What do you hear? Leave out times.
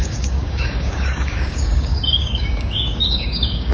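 Outdoor background of a steady low rumble with birds chirping, and a few sharp clicks.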